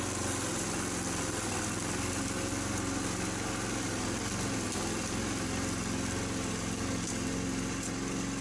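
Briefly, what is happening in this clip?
Small gas engine of a walk-behind lawn machine, a power rake or mower, running steadily as it is pushed across the lawn, its pitch shifting slightly now and then with the load.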